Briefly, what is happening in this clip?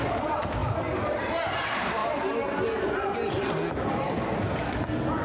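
A basketball dribbling on a hardwood gym floor amid steady chatter and shouts from the crowd and players, echoing in the gymnasium.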